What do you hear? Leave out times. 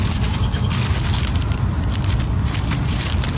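Tomato plant foliage rustling and crackling in irregular spurts as a hand brushes through the leaves and fruit trusses, over a low steady rumble.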